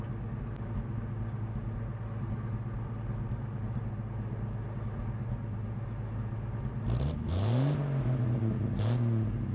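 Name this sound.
truck engine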